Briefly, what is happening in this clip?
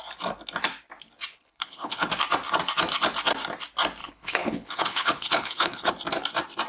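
A flat metal blade scraping and prising old veneer off a wooden tabletop: the loose, damaged veneer being lifted away and the old glue scraped off the groundwork underneath.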